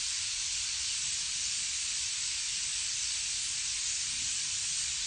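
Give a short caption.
Steady hiss of a huge flock of European starlings chattering together in a reed bed.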